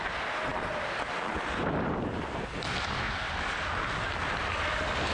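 Wind rushing over a head-mounted action camera's microphone as the wearer skates fast, with ice skate blades scraping and gliding on the ice in surges.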